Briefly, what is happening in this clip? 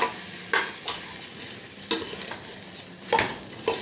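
A perforated steel ladle stirring raw rice as it fries in ghee in a stainless steel pressure cooker: about seven sharp, irregular clinks and scrapes of metal on the pot over a steady faint sizzle.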